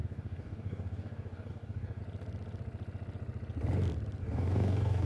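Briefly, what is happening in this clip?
Engine of a small farm utility vehicle running while it drives over rough pasture.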